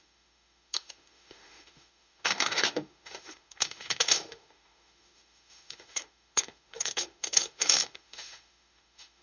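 Paper and card rustling and sliding as craft pieces are handled on a tabletop, in three short bursts, with a few single light clicks and taps between them.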